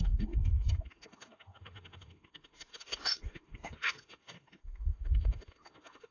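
Scattered light clicks, ticks and scrapes of a gloved hand working at an ATV's speedometer drive housing and cable fitting, with a few dull bumps.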